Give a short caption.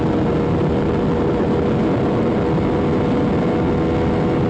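Ducati Diavel's Testastretta L-twin engine under full-throttle acceleration.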